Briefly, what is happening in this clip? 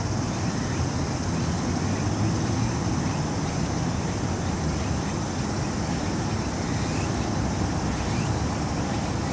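Steady outdoor background: a low rumble under a constant high-pitched insect chorus.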